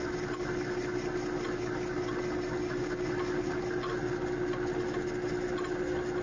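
Metal lathe running with a steady hum and whine as a boring bar cuts inside the tapered mounting socket of a Jacobs 16N drill chuck body, near the bottom of the bore.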